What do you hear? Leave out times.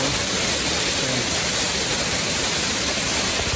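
Steady rush of a waterfall, water pouring down over rock cascades.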